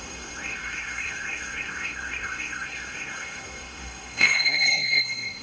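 A warbling alarm-like tone that rises and falls about three times a second for nearly three seconds. Then a sharp strike, the loudest sound, followed by a ringing tone that lasts about a second.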